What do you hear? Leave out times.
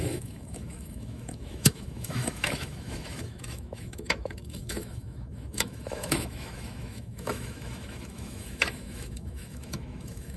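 Steel pry bar levering against the flywheel ring-gear teeth through the starter opening of a seized Ford 8N tractor engine, turning it a little at a time.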